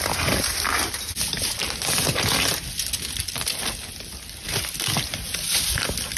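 Irregular rustling, scraping and sharp clicks from a man climbing a tree on a rope in a harness: boots scuffing the bark, rope and clipped hardware knocking as he pulls himself up.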